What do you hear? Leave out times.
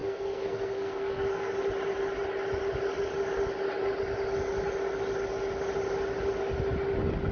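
Typhoon-force wind gusting hard and buffeting the microphone in irregular low rumbles, with hissing surges and a steady pitched tone underneath.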